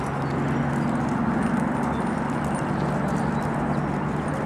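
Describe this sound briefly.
Hoofbeats of a Rocky Mountain Horse gelding gaiting on a dirt arena under a rider, in the breed's smooth four-beat ambling saddle gait.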